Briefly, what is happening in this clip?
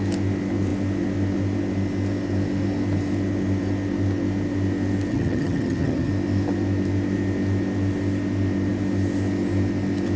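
Steady hum of a small motor running: a low drone with a faint high whine, unchanging throughout.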